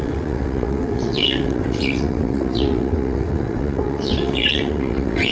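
Budgerigars chirping: a handful of short, high chirps scattered through, over a faint steady low hum.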